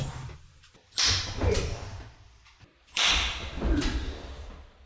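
A hard open-hand slap heard three times. Each is a sharp crack followed by a deep boom that fades over a second or two.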